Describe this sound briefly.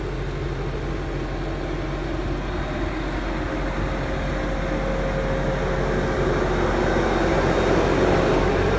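Diesel engine of a JCB 722 articulated dump truck idling steadily.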